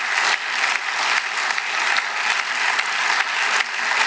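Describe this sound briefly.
Sustained applause: many parliament members clapping at a steady level.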